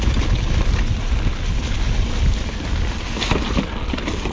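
Steady low rumble of wind buffeting the microphone, with a few faint clicks about three and a half seconds in.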